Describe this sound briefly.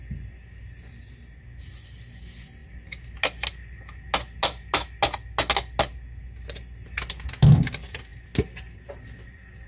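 Light clicks, taps and rustles of hand baking prep with a stainless mesh flour sieve, a bowl and a stick packet of dry yeast.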